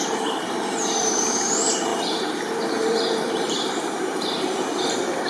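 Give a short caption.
Small birds chirping and calling over steady background noise.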